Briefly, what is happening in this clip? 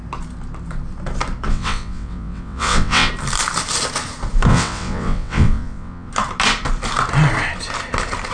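Foil hockey-card pack wrappers being torn open and crinkled by hand, in several crackly bursts with small clicks and handling noises between them.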